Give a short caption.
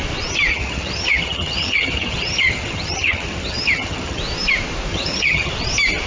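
Lesser spotted eagle chick begging.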